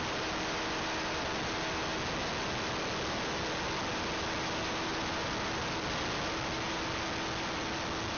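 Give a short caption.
Sport motorcycle engine running hard at high revs, its pitch climbing slowly as the bike accelerates near top speed, under a loud, steady rush of wind noise.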